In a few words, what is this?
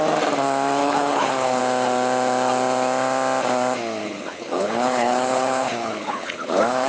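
car engine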